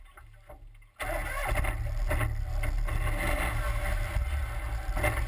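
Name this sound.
boat motor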